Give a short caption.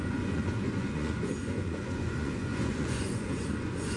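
Double-stack container train's well cars rolling past close by: a steady rumble with a continuous high squeal from the wheels and a few scattered clanks.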